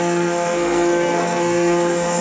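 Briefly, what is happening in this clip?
Hydraulic metal baler running.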